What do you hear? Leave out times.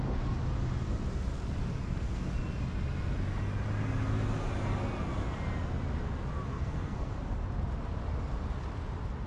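City street traffic: cars and a box truck driving through an intersection, a steady rumble and tyre hiss with some wind on the microphone.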